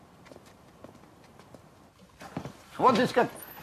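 A few faint, irregular knocks, then a man's voice starts speaking near the end.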